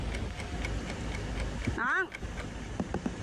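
Car engine idling with the air conditioning running: a steady low rumble heard from outside the locked car, with a couple of light clicks a little after two and a half seconds in.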